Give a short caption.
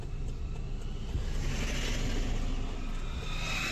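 Steady low rumble of engine and road noise inside a moving car's cabin.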